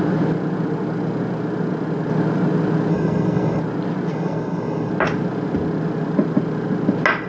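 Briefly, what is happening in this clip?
Metal fork and knife clinking sharply against a stainless steel mixing bowl while a sauce-coated brisket is slit and turned.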